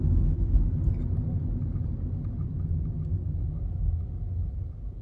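Car interior driving noise: a steady low rumble of engine and road, heard inside the cabin, easing off toward the end.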